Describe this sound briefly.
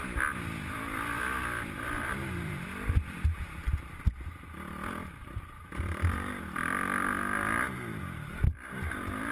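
2008 Honda CRF250R's single-cylinder four-stroke engine ridden hard on a dirt motocross track, its revs climbing and falling again and again as the rider shifts and rolls off.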